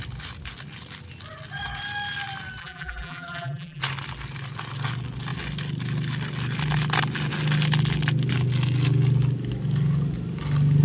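A rooster crows once about a second in, a single call of about two seconds falling slightly in pitch, over the crinkle of a plastic bag being torn open. A steady low hum grows louder near the end.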